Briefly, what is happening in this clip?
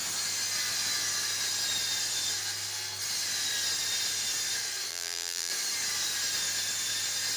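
Circular saw mounted upside down under a bench as a table saw, running steadily with a whine.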